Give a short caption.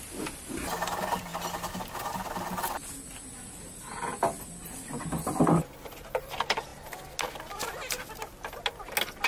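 Wooden boat-frame timbers knocking and scraping as they are handled and clamped, in scattered sharp knocks.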